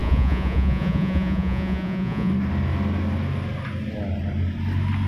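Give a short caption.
A motor vehicle engine running with a loud, low rumble.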